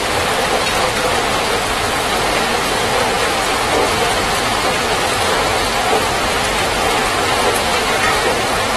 Soundscapes > Urban
Thunderstorm in the city
A thunderstorm from my terrace, with the sound of rain falling on the shed.
field-recording, lightning, rain, rainstorm, storm, thunder, thunderstorm, weather